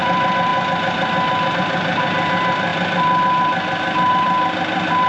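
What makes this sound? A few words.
diesel engine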